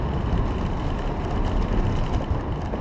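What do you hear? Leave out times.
Wind rushing over the microphone of a moving bicycle, with the tyres rolling on a paved asphalt trail underneath.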